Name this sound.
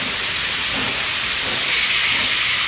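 steam locomotive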